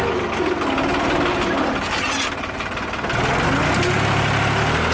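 New Holland tractor's diesel engine running under load as it pulls a tine cultivator through the soil, with a steady rhythmic clatter; it eases briefly about two and a half seconds in, then picks up again.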